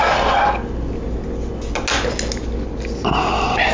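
Clear plastic blister packaging crinkling as it is handled, with a few sharp plastic clicks and taps against the stone countertop about two seconds in.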